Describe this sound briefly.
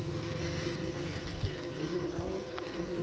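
Electric arc welding on a steel tractor hydraulic lift arm.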